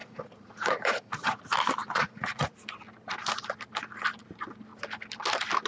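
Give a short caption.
Cellophane shrink-wrap being torn and crinkled off a 2014 Panini Prism football card box, and the cardboard box being opened and its insert lifted out. It comes in several bursts of crackling with short gaps, and light taps and clicks of cardboard between.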